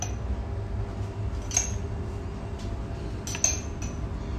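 A few light clinks of kitchenware as ghee is tipped and scraped from a small bowl over a pan of hareesa: one near the start, one a little under two seconds in, and two close together near the end. A steady low hum runs underneath.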